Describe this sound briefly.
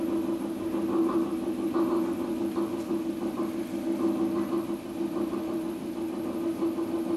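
Electric potter's wheel motor running at a steady speed with a constant low hum, a few brief clicks and scrapes over it.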